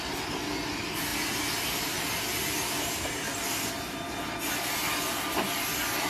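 Newag Griffin electric locomotive pushing its rake of passenger coaches slowly along the track, a steady rolling noise of wheels on rails. A single sharp click about five and a half seconds in.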